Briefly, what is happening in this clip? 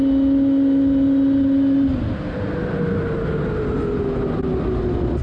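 Snowmobile engine at speed. The pitch wavers.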